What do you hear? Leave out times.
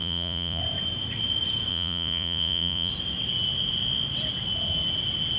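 Steady high-pitched chorus of insects, several even tones sounding at once over a faint low rumble.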